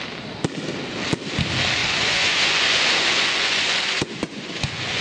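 Aerial fireworks: a few sharp bangs of shells bursting, then a dense, steady crackle of crackling stars that runs for about two seconds, breaks off with another bang and starts again near the end.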